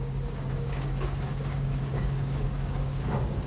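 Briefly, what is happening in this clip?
1951 Chevrolet rat-rod truck's engine running at a steady low speed as the truck drives over a bumpy dirt track, with a few scattered knocks and rattles from the body.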